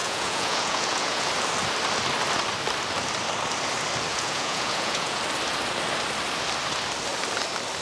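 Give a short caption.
Steady rain falling, an even hiss with a few sharp drip ticks.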